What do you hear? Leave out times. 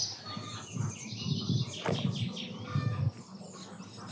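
Birds chirping now and then against quiet outdoor ambience, with scattered clatter and knocks of handling.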